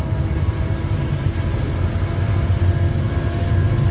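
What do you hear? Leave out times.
BNSF diesel-electric freight locomotives approaching, engines working with dark exhaust smoke: a deep, steady engine rumble with humming tones above it, growing gradually louder as the train nears.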